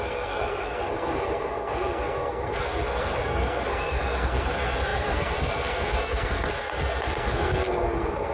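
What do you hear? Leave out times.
Huina 1/14-scale RC excavator working: a steady electric-motor whine whose pitch glides as the boom swings and the tracks drive.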